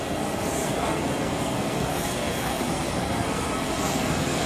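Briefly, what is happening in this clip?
Boeing 777-300ER's GE90 jet engines running steadily as the airliner taxis after landing: an even rumble with a faint high whine.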